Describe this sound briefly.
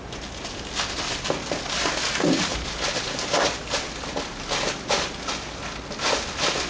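Cat wrestling and kicking a plush toy on a tiled floor.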